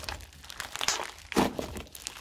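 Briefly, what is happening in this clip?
Fluffy slime loaded with foam beads being stretched, squeezed and poked by hand, giving an irregular run of crackles, clicks and small pops, with an occasional dull thud.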